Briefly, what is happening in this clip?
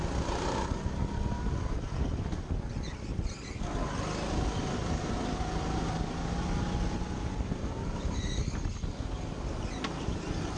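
Go-kart engine heard from on board.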